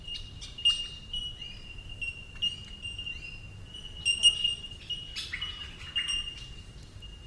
Blue Mountains National Park, NSW, Australia - Bellbirds in the blue mountains